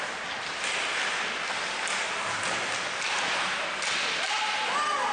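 Ice hockey play in an ice arena: skates and sticks scraping on the ice under a steady hiss, with several sharp knocks and thumps, and a voice calling out near the end.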